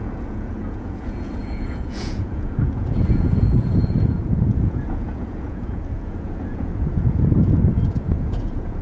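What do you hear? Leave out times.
Double-stack container train's cars rolling past: a steady low rumble that swells louder several times.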